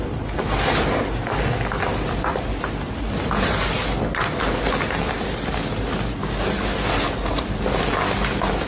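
Hands crushing and rubbing green-dyed gym chalk, powder and crumbly chunks, in a bowl: soft gritty rustling with scattered short crunches and crackles.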